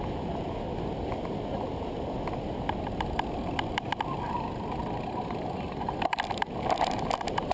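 Wind rushing over an action camera's microphone while riding a bicycle, a steady muffled noise. Scattered sharp clicks and rattles from the bike and camera mount come in about two and a half seconds in and grow thicker near the end.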